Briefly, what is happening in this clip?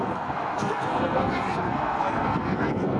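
Indistinct distant voices of players and onlookers on a soccer field, heard over a steady outdoor noise haze.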